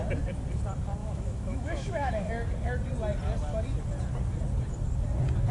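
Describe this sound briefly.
Players and spectators calling out across a baseball field, scattered and unclear, with a louder stretch of voices late on, over a steady low rumble.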